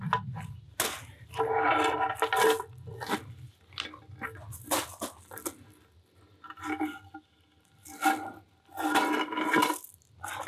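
Natural slate slab scraping and grinding on a bed of pea gravel as it is tipped up and lowered into place, with gravel crunching and small stones clicking against the stone. The scrapes come in several rough passes, loudest near the end.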